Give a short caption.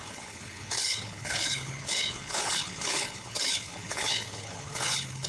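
A spatula scraping a steel pan as sliced ginger is stirred for sautéing.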